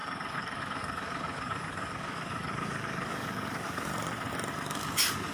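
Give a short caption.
Hino FG 235 Ti crane truck's diesel engine idling steadily.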